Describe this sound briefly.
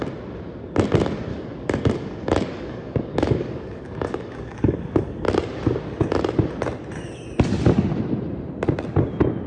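Fireworks display.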